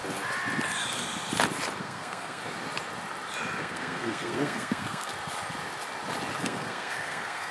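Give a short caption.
Steam locomotive working a train away from the station, its exhaust and running noise under people talking nearby.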